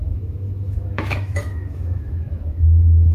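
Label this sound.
rooster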